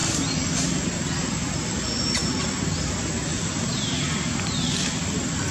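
Outdoor ambience: a steady low rumble, with a few faint high chirps and short downward whistles scattered through it.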